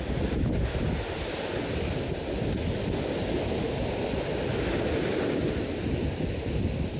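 Small waves breaking and washing up onto a sandy beach in a steady rush, with wind buffeting the microphone in gusts, a strong one about a second in.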